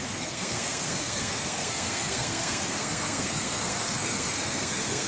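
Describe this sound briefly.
Mountain waterfall cascading over boulders.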